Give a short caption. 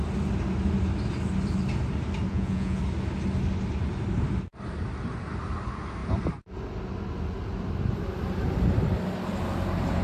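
Heavy truck passing on the road.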